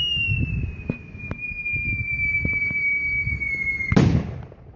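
Homemade whistle salute rocket burning on the ground without lifting off. It gives a steady shrill whistle that slowly falls in pitch over crackling pops. About four seconds in, the whistle stops with a sudden loud burst. The owner blames the poor performance on bad fuel: old, with too much catalyst and petroleum.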